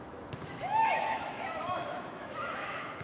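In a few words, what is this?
shouting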